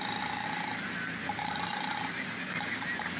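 Telephone ringing heard down the line as a steady buzzing tone, twice: about a second, then a short pause and a shorter ring. A few faint clicks follow near the end as the call is picked up, over the hiss of an old recording.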